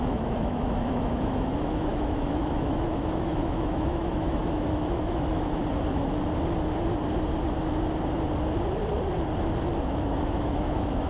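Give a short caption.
A motorcycle at road speed, with loud wind rushing over the microphone.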